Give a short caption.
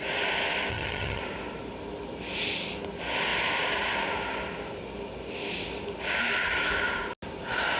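A woman breathing slowly and audibly, about four even in-and-out cycles, as she rests face down and comes back to natural breathing after back-bend holds.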